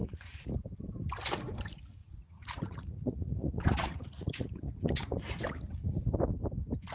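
A cat's paw splashing in shallow water in a bathtub as it swipes at live fish, with irregular slaps and sloshing of water several times over.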